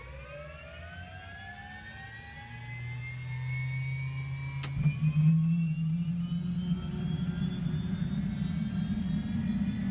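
Bell 206 JetRanger's Allison 250 turboshaft engine starting: a whine rising steadily in pitch as the engine spools up. A sharp click comes about halfway through, after which a deeper rumble builds and the sound grows louder.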